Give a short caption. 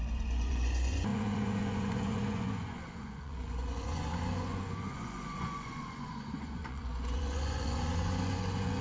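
Caterpillar D6R XL crawler bulldozer's diesel engine running as the machine tracks down a muddy slope.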